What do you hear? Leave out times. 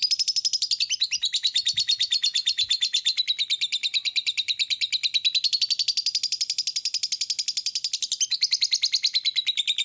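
Fischer's lovebird singing 'ngekek'.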